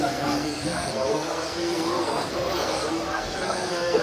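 Electric brushless-motor RC touring cars running around an indoor carpet track, their motors giving faint rising whines, under background voices in the echoing hall.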